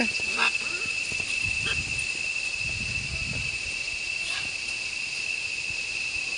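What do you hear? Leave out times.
Steady high-pitched drone of insects.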